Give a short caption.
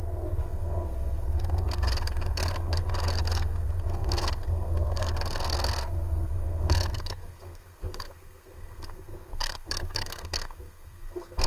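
Jet ski engine running with a steady low rumble.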